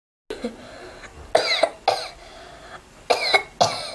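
A person coughing in two bouts of three short coughs each: the first bout about one and a half seconds in, the second near the end.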